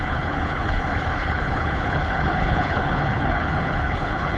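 Steady rush of wind and road noise from a two-wheeler riding along a wet road, unchanging throughout.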